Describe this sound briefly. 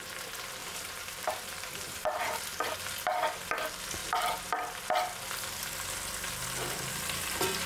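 Sliced tomatoes scraped with a metal spoon into a pot of frying omena (Lake Victoria sardines) and onions, with a run of sharp spoon clinks and taps. The frying sizzle grows louder through the rest.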